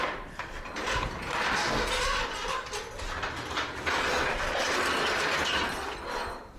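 Irregular metallic clanking, rattling and ratchet-like clicking of shop equipment being handled and moved on a concrete floor, loudest in two stretches in the middle.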